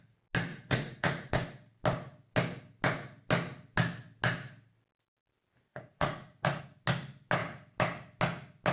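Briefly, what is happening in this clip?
Rubber mallet tapping an end-grain wooden inlay plug down into its glued pocket in a cutting board.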